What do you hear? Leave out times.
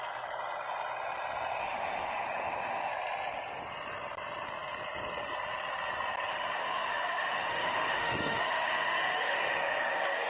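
Radio-controlled model car running.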